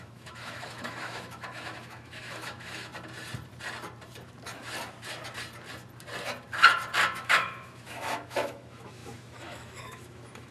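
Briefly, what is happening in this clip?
A new oxygen sensor being screwed into the exhaust pipe and turned with a 22 mm wrench: irregular metal scrapes and clicks, with a few sharper knocks as the wrench is fitted and moved on the sensor, over a steady low hum.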